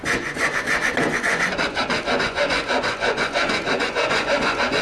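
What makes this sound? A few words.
coping saw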